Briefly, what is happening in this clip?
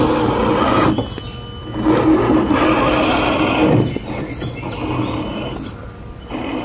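Axial SCX10 RC crawler's electric motor and gears whining as it crawls over roots and moss, stopping and starting several times.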